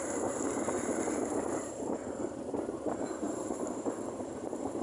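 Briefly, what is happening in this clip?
Small motorcycle engine running steadily while riding, mixed with wind and road noise.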